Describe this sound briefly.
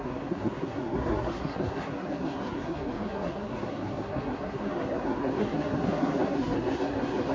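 Freight train cars rolling past in a steady rumble of steel wheels on rail, with clickety-clack from the rail joints.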